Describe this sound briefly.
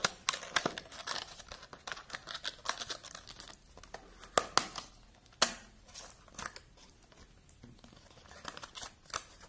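Small cardboard box and clear plastic packaging being opened by hand: irregular crinkling and rustling with sharp clicks and snaps.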